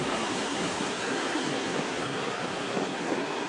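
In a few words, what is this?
traffic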